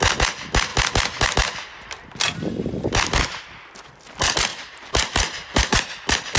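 SIG MPX 9mm pistol-caliber carbine firing a string of about eighteen shots, mostly in quick pairs with short pauses between them as the shooter moves between targets.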